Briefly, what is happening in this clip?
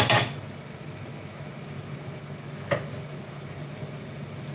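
Stainless steel saucepan and metal colander knocking and clattering as boiled potatoes are drained.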